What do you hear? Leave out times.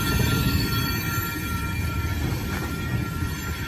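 Freight train of tank cars rolling through a grade crossing.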